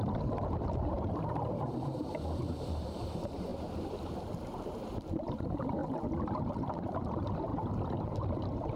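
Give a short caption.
Scuba regulator breathing heard underwater.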